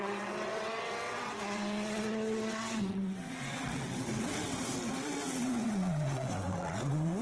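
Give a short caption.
Rally car engines at full throttle, climbing in pitch and dropping back at each upshift several times in quick succession.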